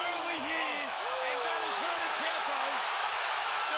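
A man's voice, a ringside commentator, talking over the steady noise of a boxing arena crowd.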